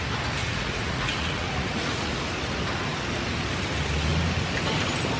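Steady rushing noise with a low rumble underneath, a little stronger near the end, then cut off abruptly.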